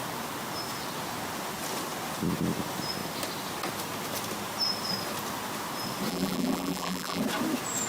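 English Carrier pigeons cooing softly and low: a short coo about two and a half seconds in and a longer run of cooing near the end, with a brief rustle among them. Faint, short high chirps of small birds come every second or so.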